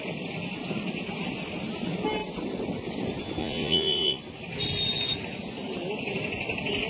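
Two short vehicle horn toots, about four and five seconds in, over a steady outdoor rush of background noise.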